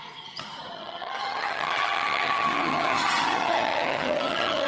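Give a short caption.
Game sound of high-school basketball in a large gym: a basketball bouncing on the hardwood and players moving.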